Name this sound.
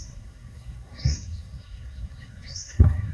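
bird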